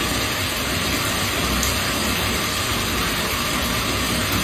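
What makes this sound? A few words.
hiss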